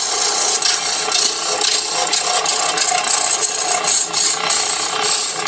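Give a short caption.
A chisel cutting into a block of wood spinning on a belt-driven wood lathe: rough, irregular scraping and rasping bursts as the tool bites, over the steady hum of the lathe's electric motor.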